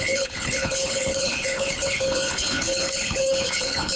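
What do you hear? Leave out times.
Many bells on passing mules ring and clang continuously, a steady jangle.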